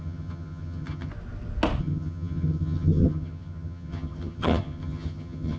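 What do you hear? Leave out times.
Scattered clicks, knocks and rustling of hands working at a BMW K1600GT motorcycle's seat and the plastic around it.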